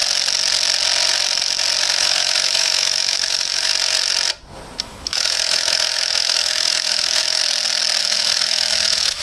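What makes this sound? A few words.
cordless drill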